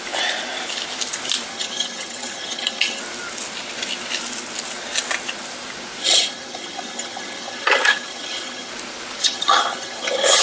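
Crab leg shell being broken apart and the meat picked out by hand: sparse small crackles and clicks, with two sharp snaps about eight seconds in.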